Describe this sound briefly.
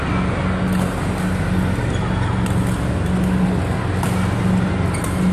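A steady low drone.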